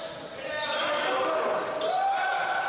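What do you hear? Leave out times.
Basketball bouncing on a hardwood gym floor during live play, with players' and spectators' voices echoing in the gymnasium.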